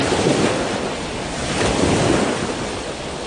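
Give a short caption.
Surf washing onto a beach, with wind buffeting the microphone.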